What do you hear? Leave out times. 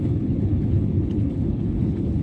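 Steady low roar inside a jet airliner's cabin during the climb after takeoff: engine and airflow noise.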